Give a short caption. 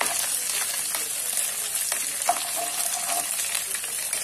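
Dried anchovies frying in hot oil in a wok: a loud sizzle that slowly dies down.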